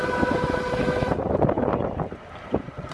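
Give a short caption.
Vintage electric trolley running on rail.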